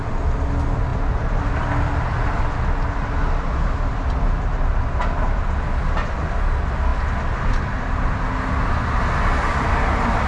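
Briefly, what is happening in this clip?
Car driving along a city road: a steady low rumble of engine and road noise with tyre hiss.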